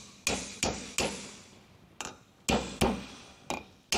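Small steel hammer tapping the steel valve spring caps on a Holden 308 L34 cylinder head, about nine sharp metallic strikes in irregular groups, each ringing briefly. The taps are meant to free caps stuck on their collets so the collets can come out when the spring is compressed.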